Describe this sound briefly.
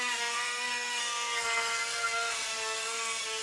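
Small handheld power sanding tool with a flap-wheel head sanding the engine bed.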